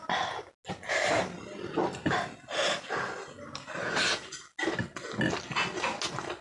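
Close mouth sounds of eating: soft chewing, lip smacks and wet clicks, with breathing in between.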